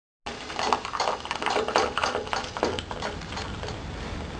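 A quick, irregular run of light taps and clicks that starts suddenly about half a second in and thins out after about three seconds into a faint hiss with a few stray ticks.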